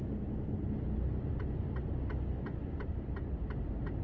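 Lorry engine and road noise inside the cab as the truck drives off. About one and a half seconds in, a turn signal starts ticking at about three clicks a second.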